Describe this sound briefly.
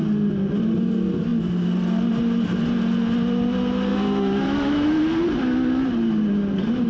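In-car sound of Legends race cars' Yamaha four-cylinder motorcycle engines at racing speed, the engine note rising and falling with throttle and gear changes.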